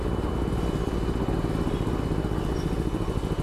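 Superbike engine running at low revs as the bike rolls slowly: a steady, rapid low pulsing with no revving.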